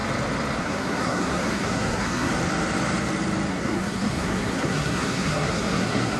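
A motor vehicle's engine running steadily, a continuous low drone over outdoor noise.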